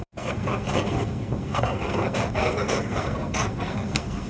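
Sharp scissors cutting through a sheet of frosted Shrinky Dink shrink plastic: a run of faint, irregular snips, with the sound dropping out for a moment just after the start.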